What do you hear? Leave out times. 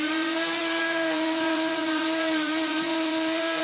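Petrol chainsaw running at high revs while cutting through a tree trunk.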